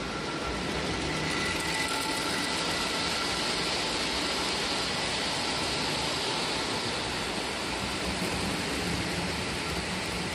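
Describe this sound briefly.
Lionel O gauge model trains running on tubular three-rail track.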